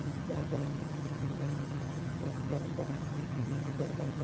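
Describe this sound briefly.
Dry-erase marker writing on a whiteboard: short squeaks and scratchy strokes as words are written, over a steady low room hum.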